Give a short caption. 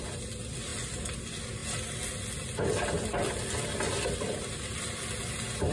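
Fresh spinach leaves being tipped from a plastic clamshell into a hot oiled skillet, with a low, steady sizzle under several brief rustles and knocks of leaves and plastic.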